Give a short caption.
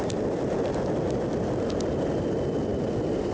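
Steady wind rush over the microphone mixed with the engine and road noise of a 2007 Triumph Sprint ST 1050, a three-cylinder sport-tourer, cruising at road speed on wet tarmac.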